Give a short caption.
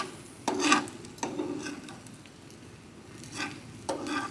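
Eggs frying in a pan, sizzling, with a utensil scraping and tapping against the pan many times.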